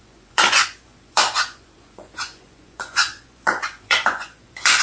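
A metal spoon scraping and clinking against a bowl as dog food is spooned and pressed into it: a series of short, irregular scrapes and taps, about eight in all, with pauses between.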